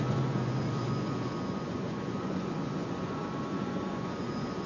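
Japanese mini truck driving at steady speed: engine drone and tyre and road noise. A faint high whine runs over it, and one low tone of the engine drone fades out about one and a half seconds in.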